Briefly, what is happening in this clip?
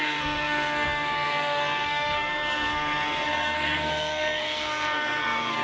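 Portable benchtop thickness planer running with a steady high whine as it cuts a rough pine post with nicked, worn blades.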